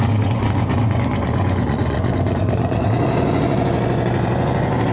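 Vehicle engine running at a steady, unchanging speed, a constant low hum while driving slowly.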